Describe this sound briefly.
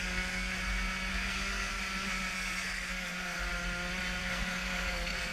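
Racing kart engine heard from an onboard camera, revving high.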